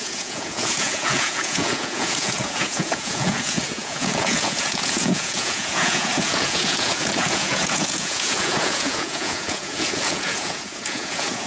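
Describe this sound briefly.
Ferns, grass and scrub rustling and crackling against clothing and the camera as people push through dense vegetation on foot, in irregular swishes and crackles.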